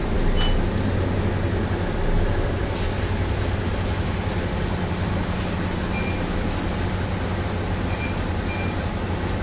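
Mercedes-Benz O530 Citaro city bus heard from inside the cabin: the diesel engine runs with a steady low hum over general cabin noise. A couple of sharp clicks come about two and a half and three and a half seconds in.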